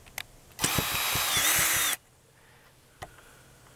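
Cordless drill running in one steady burst of about a second, starting about a second in, with its motor pitch dipping just before it stops, as it works the screws of an old door hinge. A few light clicks come before it.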